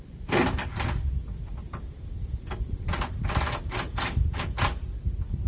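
Ratchet wrench clicking in quick runs while loosening bolts on a tractor snow cab's roof supports: a short run about half a second in, then a longer run of about seven clicks in the middle.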